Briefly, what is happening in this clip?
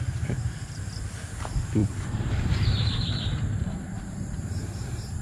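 Garden ambience: a steady high-pitched insect drone over a low rumble.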